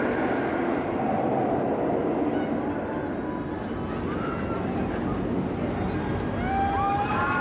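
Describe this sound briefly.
Roller coaster train running along its track: a steady, loud rumble that rises and falls as the ride goes.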